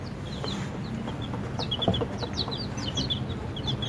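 Chicks in a brooder peeping faintly: many short, high, downward-sliding peeps in quick succession, busier in the second half.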